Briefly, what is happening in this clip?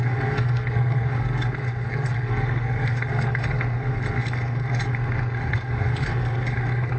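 Polaris RZR side-by-side's engine running at speed, heard from inside the open cab.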